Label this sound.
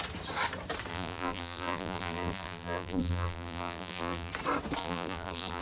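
dog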